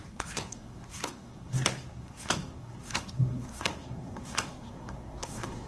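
Playing cards being dealt one at a time off a deck onto a pile, each card giving a short, crisp snap, about one and a half a second.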